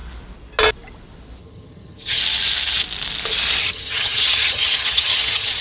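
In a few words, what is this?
frying food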